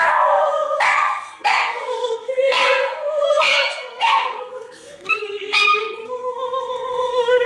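Terrier cross dog singing along in a run of short, yelping barks, each dropping in pitch, about one to two a second. Underneath, a woman's operatic singing holds a sustained note, which carries on alone near the end as the dog's calls thin out.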